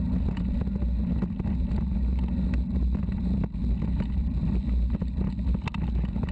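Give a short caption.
Steady heavy rumble of wind buffeting the camera microphone while an electric-assist mountain bike rides a rocky gravel trail, with tyre crunch and scattered sharp rattling clicks from the bike over stones.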